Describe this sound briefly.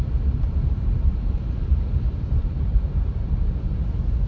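Car cabin road noise.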